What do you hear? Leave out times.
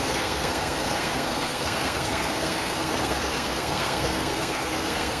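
Paddle steamer's steam engine and engine-room machinery running: a steady, loud, even mechanical clatter with a constant hum underneath.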